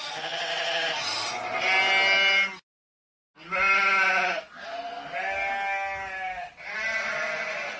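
A flock of sheep bleating: loud, wavering calls about a second or two long, one after another and often overlapping. The sound cuts out completely for under a second about two and a half seconds in.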